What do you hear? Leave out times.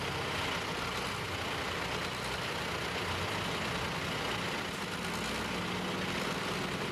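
John Deere 4440 diesel tractor engine at full throttle, pulling a weight-transfer sled. The pitch holds steady.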